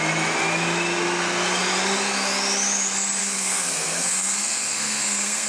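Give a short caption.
Turbocharged International Harvester super stock diesel pulling tractor running at full throttle under load as it pulls the sled.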